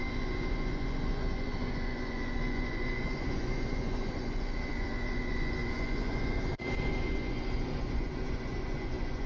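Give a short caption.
Helicopter engine and rotor running steadily, heard from inside the cabin.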